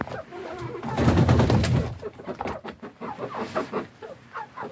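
A flock of chickens, hens and a rooster, clucking in agitation, with short calls coming thick in the second half over many sharp clicks. A loud, low burst of noise about one and a half seconds in is the loudest sound.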